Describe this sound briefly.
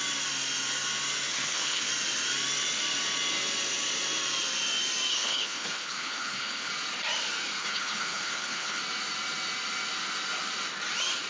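Micro indoor RC helicopters flying: the steady, high-pitched whine of their small electric motors and rotors, wavering slightly in pitch.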